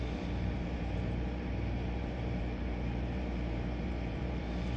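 Steady low hum with a faint hiss and no distinct events: workshop room tone while a wire splice is soldered.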